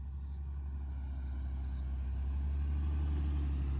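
Engine of a lifted Jeep Cherokee XJ running under load as it crawls up a rock slope, a steady low rumble that builds a little through the middle and eases near the end.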